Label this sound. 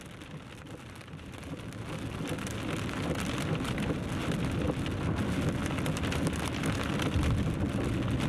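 rain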